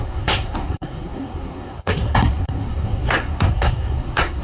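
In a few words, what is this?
clicks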